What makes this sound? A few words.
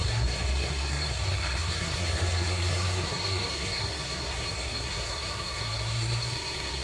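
machine hum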